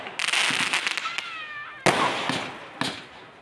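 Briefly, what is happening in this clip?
Fireworks going off.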